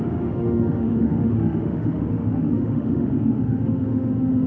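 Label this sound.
vehicle engine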